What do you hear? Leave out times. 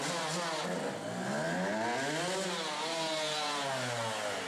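Yamaha YZ motocross bike engine revving and easing off as it rides along the street, its pitch climbing and falling several times.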